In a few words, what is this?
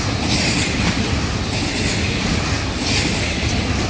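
freight train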